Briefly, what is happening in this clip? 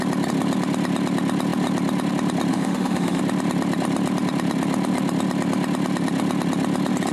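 Sachs Dolmar 61cc single-cylinder two-stroke engine on a large RC model plane running steadily with its propeller turning.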